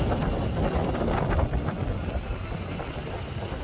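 Strong wind buffeting the microphone over a fishing boat's engine running steadily, with choppy waves slapping the hull. A few short clatters sound about a second in.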